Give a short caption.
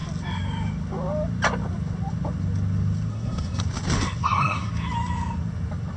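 Backyard chickens calling.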